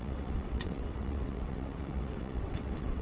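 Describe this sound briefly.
Small, scattered crackling clicks of shell being peeled off hard-boiled eggs, over a steady rushing background noise.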